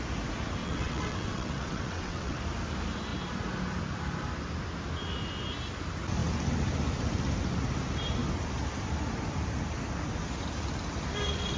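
Steady city road traffic: cars, buses and motorbikes passing on rain-wet roads, tyre noise under engine noise, with a few brief high tones.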